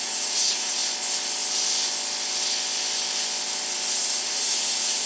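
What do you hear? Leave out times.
4,200 PSI pressure washer spraying: a steady hiss of the high-pressure jet striking a pumpkin, with the washer's motor and pump running underneath.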